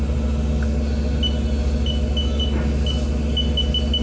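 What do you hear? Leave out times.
Haas TM-1P CNC mill spindle running steadily at about 1,000 RPM with a low hum.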